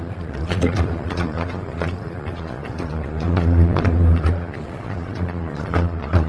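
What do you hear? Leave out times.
Miniature steam railway carriage riding along the track: a steady rumble of the running gear with many irregular clicks and knocks of the wheels over rail joints, heard from aboard the train.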